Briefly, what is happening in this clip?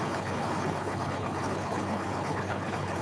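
Motorboat engine running steadily, a low, even drone with a constant hum.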